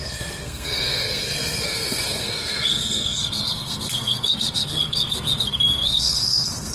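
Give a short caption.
A bird singing: high wavering chirps and warbles.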